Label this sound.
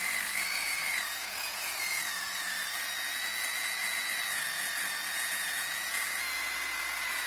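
chainsaw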